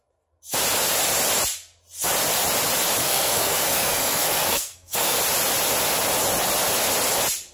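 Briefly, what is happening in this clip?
Compressed-air blow gun blasting air at a metal drill part in three long, loud bursts.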